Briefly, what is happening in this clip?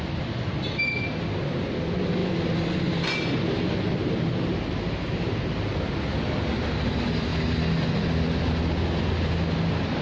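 Steady rumble of motor vehicle traffic, with hum that shifts in pitch as vehicles pass, and three light metallic clinks as scooters are handled and one is wheeled out of a row.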